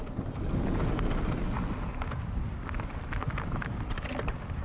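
Wind buffeting the camera microphone over the rumble of mountain bike tyres rolling fast on a dirt trail, with scattered clicks and rattles from the bike over the bumps.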